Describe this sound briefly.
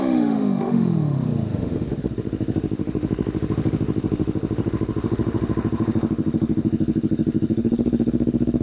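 Kawasaki Ninja 250 FI parallel-twin engine running through an F2 Racing full-system stainless aftermarket exhaust.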